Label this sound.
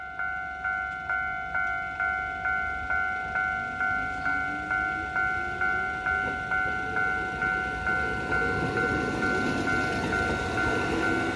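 train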